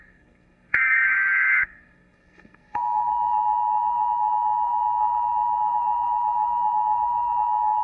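Emergency Alert System broadcast of an Emergency Action Notification. The end of one screeching data-header burst is followed about half a second in by the last burst. About two and a half seconds in, the steady two-tone attention signal starts and holds loud and unchanging to near the end.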